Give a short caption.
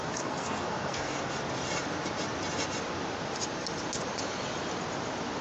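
Fountain pen nib scratching on paper as a date is written in numbers, over a steady hiss.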